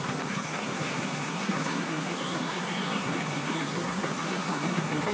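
Steady outdoor background noise, with a few light taps near the start as bamboo canes are handled, and a bird giving a short run of chirps in the middle.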